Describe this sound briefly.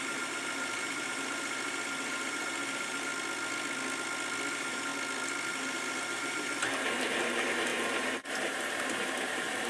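KitchenAid tilt-head stand mixer running, its beater churning pie batter in a stainless steel bowl. It starts at a slow speed with a steady whine.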